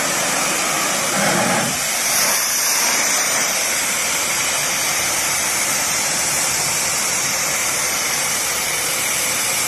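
Kärcher pressure washer's high-pressure water jet spraying onto a truck wheel and a jeep's front, a loud, steady hiss of spray with the machine's pump running. The spray cuts out suddenly near the end.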